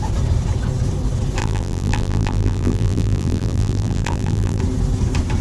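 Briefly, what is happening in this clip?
Hand wet-sanding the fresh paint of a motorcycle fuel tank with 1500-grit wet sandpaper under a flat palm: faint rubbing with small irregular ticks over a low steady hum.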